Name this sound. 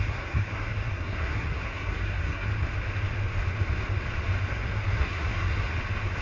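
vehicle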